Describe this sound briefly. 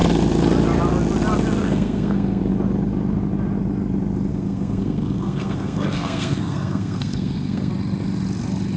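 Engine of a large radio-controlled Yak 55 aerobatic model airplane running steadily close by.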